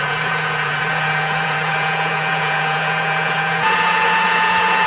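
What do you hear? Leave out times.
Supermicro 1U server's cooling fans ramping up under a full-CPU Prime95 stress test.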